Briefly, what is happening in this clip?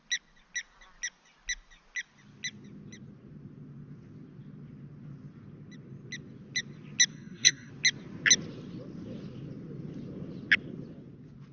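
Blacksmith lapwing giving its metallic 'tink, tink, tink' alarm call.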